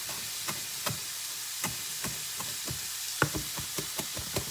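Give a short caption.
Chef's knife chopping cilantro on a plastic cutting board.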